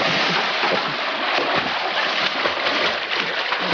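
Pool water splashing and churning continuously as a person plunges into a swimming pool and thrashes about.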